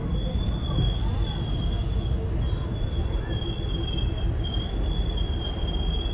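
Railway wheels squealing against the rails over a steady low rumble of a moving train, the squeal holding several high, slightly wavering pitches.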